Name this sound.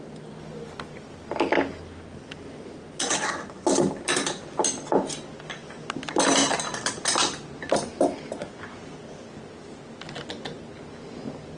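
sewing machine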